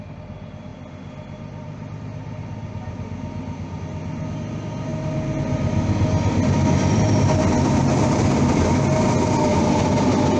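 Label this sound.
freight train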